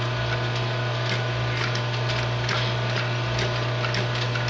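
Industrial walking foot sewing machine turned slowly by hand at its handwheel, stitching leather: light mechanical clicks about twice a second as each stitch forms, over a steady low hum.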